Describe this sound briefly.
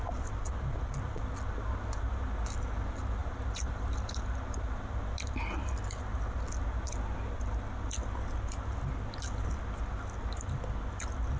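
Close-miked chewing and biting of soft fish roe and eggplant in balado chili sauce, with many small, irregular wet mouth clicks over a steady low hum.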